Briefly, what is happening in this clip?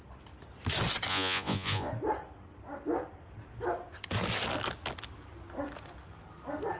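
Puppy barking and whining.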